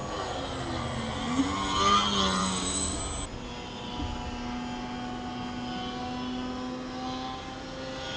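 The brushless electric motor and propeller of a small aerobatic RC plane (E-flite Park 400) whining. Its pitch rises and falls with throttle at first, the sound changes abruptly about three seconds in, and it then holds a steadier tone.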